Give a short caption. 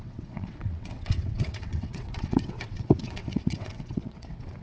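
Lusitano horse's hoofbeats on a sand arena under a rider: a steady run of thuds that gets louder.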